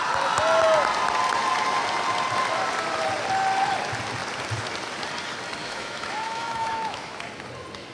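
Audience applauding, with individual claps standing out and a few short cheering calls, dying away over the seconds.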